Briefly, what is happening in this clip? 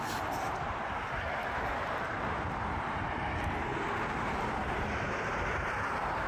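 Road traffic passing.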